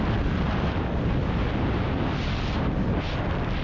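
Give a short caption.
Loud rushing air of a wingsuit flight buffeting the camera microphone, surging louder and softer.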